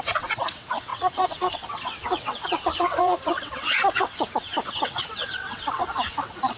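A flock of free-range village chickens clucking, with many short, scattered calls overlapping.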